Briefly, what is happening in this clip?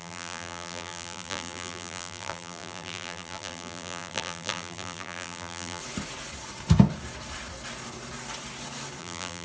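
A soapy sponge scrubbing a stainless steel sink basin: steady wet rubbing and swishing.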